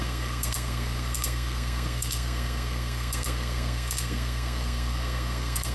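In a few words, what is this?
computer keyboard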